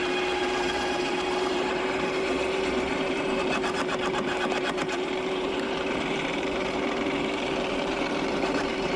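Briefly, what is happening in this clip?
Corded electric garden shredder running steadily with a constant motor hum, chewing branches fed into its hopper with a rapid crackling rattle.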